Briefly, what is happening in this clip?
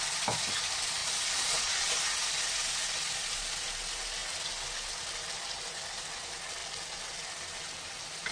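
Ground tomato gravy sizzling loudly as it hits hot mustard oil in a kadhai, the hiss slowly dying down as it is stirred.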